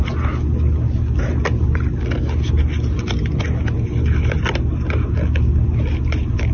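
A stack of trading cards being flipped through by hand, the cards sliding and flicking against one another in faint, scattered clicks over a steady low hum.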